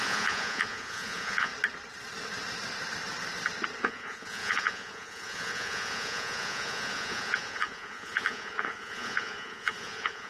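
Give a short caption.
A trike moving off at low speed, heard through a handlebar-mounted camera: sharp, irregular clicks and knocks of rattling over bumps, with the engine faint beneath them.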